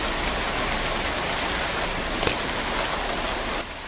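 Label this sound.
rain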